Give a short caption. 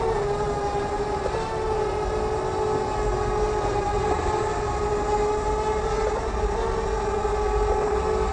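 Fairy Air 33 Camero toy quadcopter's motors and propellers humming steadily in flight, heard close up through its onboard camera, the pitch wavering slightly.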